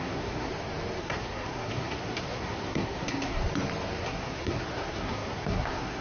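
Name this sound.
chainsaw parts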